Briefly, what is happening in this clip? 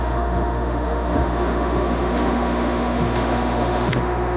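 Steady electrical hum made of a stack of even, unchanging tones, with a few faint clicks.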